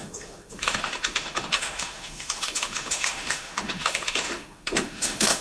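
Typing on a computer keyboard: a quick, uneven run of key clicks, with a few louder key strikes near the end.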